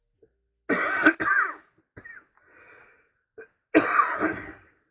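A man coughing hard: two coughs close together about a second in, a few smaller catches of breath, then another loud cough about four seconds in.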